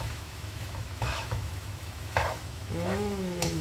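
Plastic spatula stirring and scraping fried noodles in a non-stick wok over a steady low sizzle, with two sharper scrape strokes. Near the end comes a short hummed note that falls slightly.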